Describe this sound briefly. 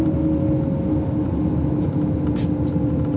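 Inside a LiAZ 529265 city bus driving at highway speed.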